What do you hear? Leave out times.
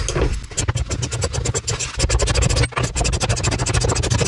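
Socket ratchet clicking rapidly and continuously as it spins the nut off a rear leaf-spring bolt on a Citroen Relay, with two brief pauses. The nut is running freely now that it has been wire-brushed and soaked in WD-40.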